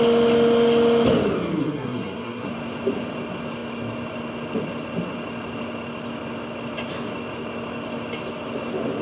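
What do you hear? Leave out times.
International garbage truck with a Heil rear-loader body, its engine held at a raised, steady speed with a steady hum, typical of running the rear packer's hydraulics.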